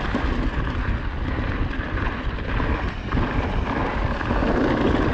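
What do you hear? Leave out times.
Wind rushing over the microphone and mountain bike tyres running fast over a dirt trail, with frequent clicks and rattles as the bike bounces over rough ground.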